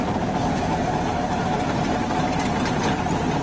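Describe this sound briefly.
Deutz-Fahr Agrolux 80 tractor engine running under steady load, driving a Shaktiman Tusker rotavator that churns banana stalks and residue into the soil.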